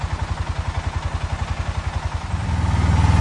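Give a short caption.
Vehicle engine idling with an even, rapid low pulse.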